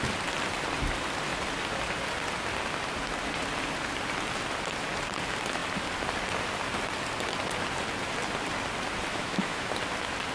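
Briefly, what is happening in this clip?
Light drizzling rain falling steadily: an even hiss with scattered, irregular ticks of individual drops.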